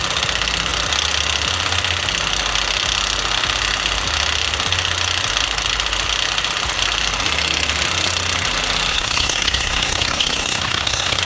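Electric impact wrench running continuously, hammering rapidly as it drives the centre bolt of a puller that draws the crankshaft pulley off a Toyota 2JZ straight-six. It starts abruptly and cuts off just before the end.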